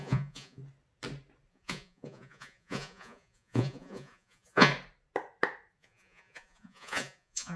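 Tarot cards being shuffled and handled by hand over a wooden table: a series of irregular short snaps and taps from the card stock, with quiet gaps between.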